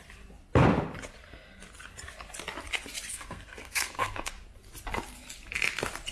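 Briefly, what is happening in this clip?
Unboxing handling noise.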